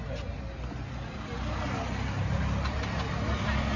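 Busy street noise: a low rumble that grows louder about halfway through, with people talking in the background.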